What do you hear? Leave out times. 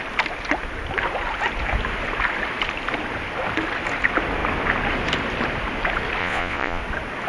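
Sea kayak being paddled on calm water: paddle blades dipping and dripping, with small splashes and water lapping against the hull, in a steady run of little splashes and drips.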